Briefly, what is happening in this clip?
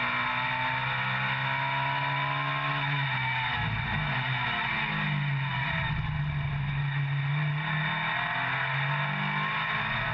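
Ferrari F430 GT Cup race car's V8 engine at racing speed, heard from inside the cockpit. It climbs through the revs under full throttle with upshifts.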